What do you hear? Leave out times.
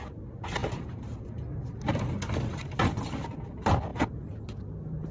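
Clear plastic roofing panel being pushed and slid onto the shed's roof frame by hand: a string of light knocks, taps and rattles.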